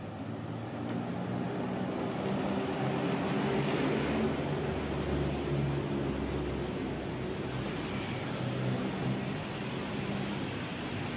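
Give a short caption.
City road traffic heard from the curb lane.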